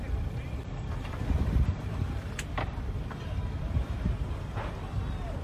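Low, steady rumble of idling outboard boat engines, with a couple of sharp pops about two and a half seconds in.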